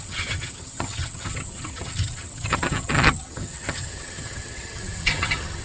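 Knocks and clatters of a metal baking tray of sweet potatoes and chestnuts being handled, busiest in the first half, then a few sharp clinks near the end as it goes into a camping box oven. A steady high-pitched whine runs underneath.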